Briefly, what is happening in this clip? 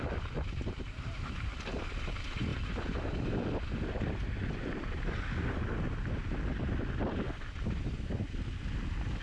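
Wind rushing over the camera microphone on a fast mountain-bike descent, with the Specialized Kenevo SL e-mountain bike's tyres crunching over loose gravel and rock and the bike rattling over repeated bumps.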